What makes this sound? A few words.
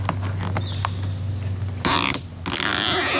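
tape peeling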